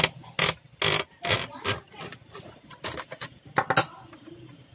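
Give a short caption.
Hands working a laptop motherboard loose from its plastic bottom case: a run of sharp clicks and knocks.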